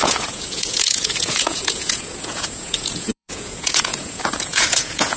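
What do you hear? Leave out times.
Banana leaves rustling and crinkling as they are handled, with many small irregular clicks and taps.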